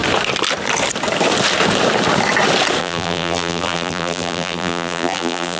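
Footsteps pushing through dense brush: branches swishing against clothing and backpacks, with a steady run of small crackles and twig snaps.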